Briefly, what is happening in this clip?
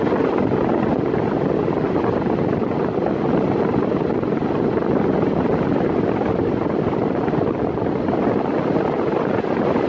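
Six-blade Mondial 40 cm 140 W floor fan running steadily at medium speed: an even rush of air from the blades.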